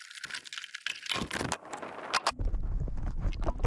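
Handling noise on the quadcopter's onboard action camera as it is picked up by hand from the grass: irregular crackling rustles and clicks, turning about two and a half seconds in into a loud low rubbing with sharp clicks as fingers grip the camera and cover its microphone.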